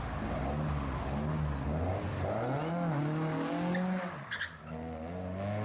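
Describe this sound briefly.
Mk1 Ford Escort engine revved hard again and again, rising and falling in pitch, with tyres squealing as the car slides round.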